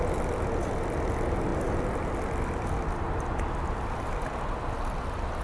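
Fixed-spool fishing reel being wound steadily while a hooked fish is played in, over a steady low rumble.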